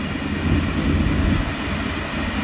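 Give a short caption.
Diesel freight locomotive approaching head-on.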